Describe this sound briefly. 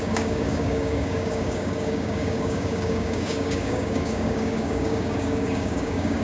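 Aquarium water bubbling and trickling from the tank's air and filter system, over a steady low hum.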